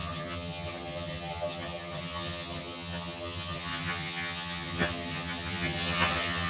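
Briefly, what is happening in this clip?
Chicken pieces frying in a little olive oil in a stainless steel pot: a steady sizzle full of small crackles and pops.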